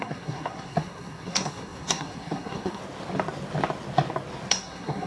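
Wire balloon whisk stirring thick chocolate cake batter in a stainless steel bowl, its wires clicking and tapping against the metal in an uneven rhythm of about three clicks a second.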